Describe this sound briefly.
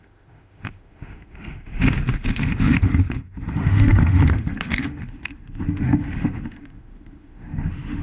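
Leafy branches brushing and scraping hard against a camera lodged in the tree's foliage as the tree moves.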